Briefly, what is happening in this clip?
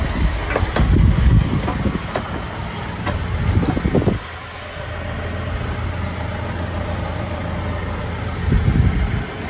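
A John Deere 6615 tractor's diesel engine idling steadily.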